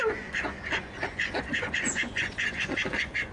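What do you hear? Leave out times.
Grey squirrel eating seeds right at the microphone: a rapid, irregular run of small cracks and clicks as it chews and husks them.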